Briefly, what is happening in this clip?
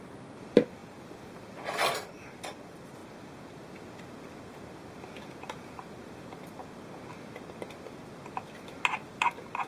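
Plastic spatula scraping and tapping chopped onion out of a plastic bowl and a mini food chopper's bowl, with scattered irregular knocks and clinks as the chopper's blade and bowl are handled.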